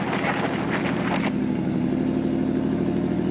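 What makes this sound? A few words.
engine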